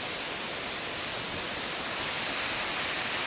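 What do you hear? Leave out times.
Barron River in full flood churning through its rocky gorge.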